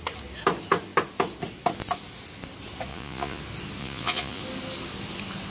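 Meat cleaver chopping cooked pork head meat on a chopping block, quick even knocks about four a second, stopping about two seconds in; after that only a few lighter knocks of the cleaver against the block.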